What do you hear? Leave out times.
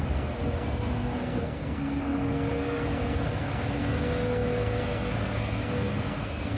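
Volvo wheel loader's diesel engine running under load as its plow blade pushes heavy snow: a steady low rumble with a faint held whine over it.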